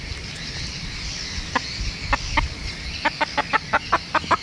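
Bantam fighting rooster clucking: a few short, sharp clucks about one and a half seconds in, then a quick run of them at about six a second.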